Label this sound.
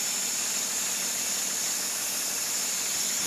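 diesel engine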